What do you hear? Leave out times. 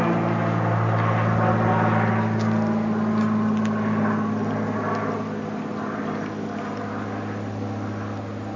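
A steady engine drone that fades gradually away.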